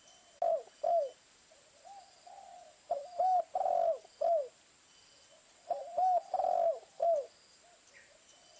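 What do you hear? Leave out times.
Caged spotted doves (derkuku) cooing.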